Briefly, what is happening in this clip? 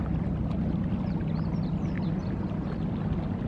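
Steady low drone of ship engines heard from across the water, with a few faint high chirps now and then.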